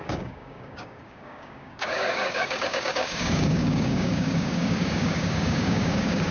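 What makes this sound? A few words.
car engine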